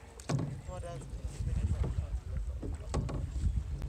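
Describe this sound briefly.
Wind rumbling and buffeting on the microphone out on open water, with faint voices in the background.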